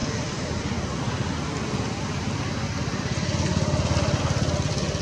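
A small engine running steadily with a fast, even low throb, getting a little louder past the middle.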